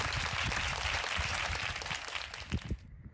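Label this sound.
bird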